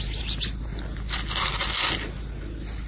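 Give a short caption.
Night insects trilling in one steady, high-pitched tone, typical of crickets.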